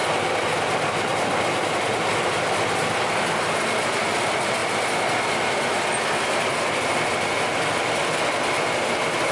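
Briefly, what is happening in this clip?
SAFO DNAA 140 log-rounding machine running with no log in it: a steady mechanical noise from its motors and chain-driven feed rollers, with a faint steady high whine over it.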